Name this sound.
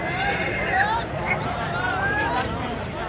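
horse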